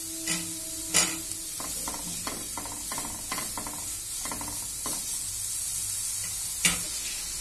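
Grated carrots sizzling in ghee in a nonstick frying pan while a wooden spatula stirs them, working in a lump of jaggery, with a run of light scrapes and knocks against the pan. Two sharper clicks stand out, about a second in and near the end.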